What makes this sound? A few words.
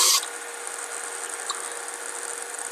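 background noise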